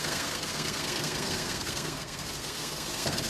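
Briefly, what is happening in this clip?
Combat robots' electric drive and weapon motors whirring in the arena.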